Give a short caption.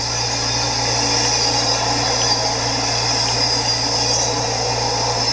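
Double-stack intermodal container cars of a freight train rolling past, a steady noise of steel wheels running on the rails.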